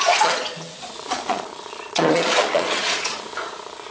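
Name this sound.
cat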